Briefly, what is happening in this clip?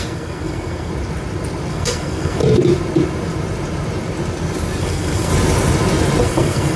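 Curry simmering in a stainless-steel pot over steady kitchen background noise.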